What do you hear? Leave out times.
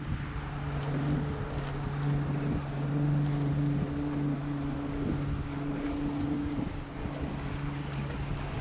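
Wind buffeting the microphone on a moving boat.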